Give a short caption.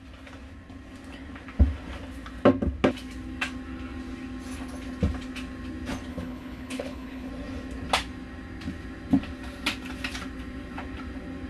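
Steady hum inside a parked, empty airliner cabin, with scattered knocks and clatters of things being handled in the galley and aisle.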